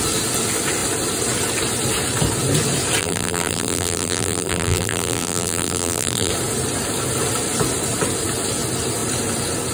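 Burger patty sizzling in a frying pan, a steady hiss, with a few soft knocks from handling cheese and a knife at the counter.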